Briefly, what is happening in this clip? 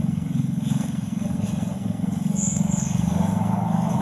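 Outdoor ambience that cuts in a moment after silence.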